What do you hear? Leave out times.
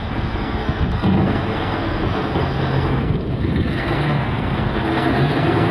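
Caterpillar 988B wheel loader's 3408 V8 diesel engine running under throttle, its note rising and falling as the machine moves and works.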